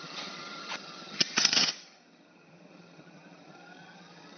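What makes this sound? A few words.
welder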